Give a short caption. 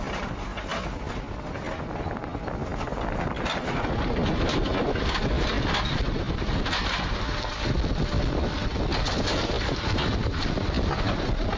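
A diesel backhoe's engine is running while its bucket digs into broken stone and rubble, with rocks clattering and scraping against the steel bucket.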